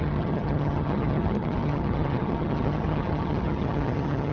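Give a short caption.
A racing kart's two-stroke engine running at speed, heard from on board the kart, loud and steady throughout.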